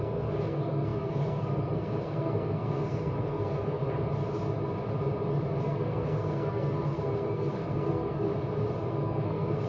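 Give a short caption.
Steady mechanical hum made of several constant tones, like an appliance motor or fan running without change. Three short, sharp knocks break through it.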